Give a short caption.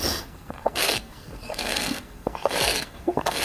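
Drinking through the straw of a plastic drinking bottle.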